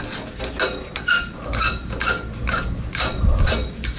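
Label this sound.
scaffolding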